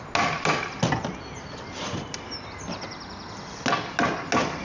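Hammer tapping wooden canvas stretcher bars together at a corner joint: three sharp knocks in the first second, then four more near the end.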